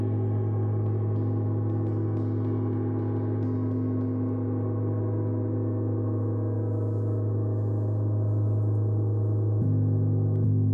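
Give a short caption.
Large tuned moon gong played with a soft mallet, ringing in a long, deep, sustained hum full of shimmering overtones.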